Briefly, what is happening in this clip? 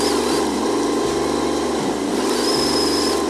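Radio-controlled Tamiya Globe Liner truck's electric motor and gearbox whirring as it crawls along.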